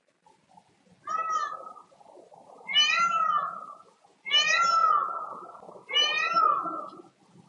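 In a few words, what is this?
animal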